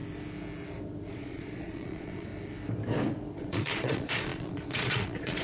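Handling noise: rustling, scraping and a few light knocks of hands picking up and moving plastic model parts on a workbench, starting about halfway in, over a faint steady hum.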